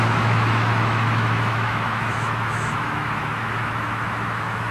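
Steady low hum of a motor vehicle's engine with a haze of noise, slowly fading.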